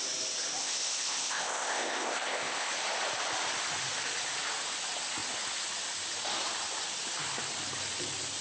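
Water splashing and streaming off a polar bear as it hauls itself out of its pool, loudest for a second or two shortly after the start, over a steady rush of background water.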